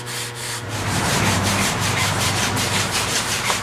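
Cloth rubbing briskly back and forth over the stenciled wooden crest rail of an antique rocking chair, a quick hissing stroke about four times a second.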